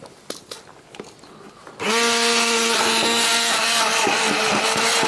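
Hand-held immersion (stick) blender switched on about one and a half seconds in, its motor running with a steady whir as it purées boiled potatoes in their broth in a pot. From about three and a half seconds in, sharp knocks sound over the motor.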